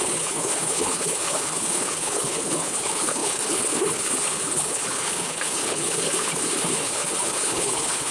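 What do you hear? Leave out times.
Small rocky stream flowing and trickling steadily over stones.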